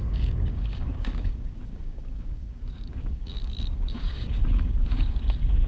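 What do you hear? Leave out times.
Steady low rumble of wind and choppy water against a kayak's hull.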